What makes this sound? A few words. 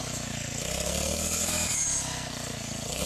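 brush cutter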